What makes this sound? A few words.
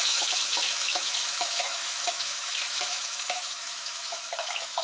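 frying oil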